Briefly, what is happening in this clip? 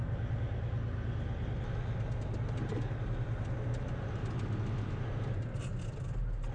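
Clicks and knocks as someone climbs into a semi truck cab.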